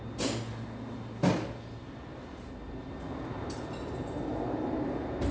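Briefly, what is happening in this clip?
Hand tools being put away in a toolbox or tool cart.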